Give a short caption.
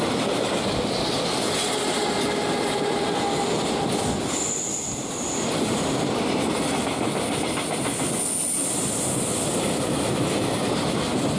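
Container freight train passing close by: a loud, continuous rumble as its flat wagons roll past, with the wheels clattering over rail joints in a steady clickety-clack.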